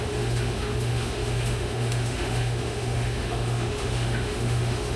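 A person drinking from a plastic bottle, swallowing in repeated gulps, over a low steady hum.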